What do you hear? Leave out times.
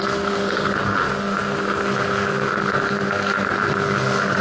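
Tap water in a glass jar heated by two steel spoons wired to 220-volt mains as electrodes.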